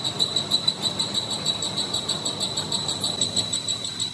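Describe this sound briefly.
Heavy manual lathe boring out a large steel bearing housing, with a steady high-pitched pulsing whine throughout.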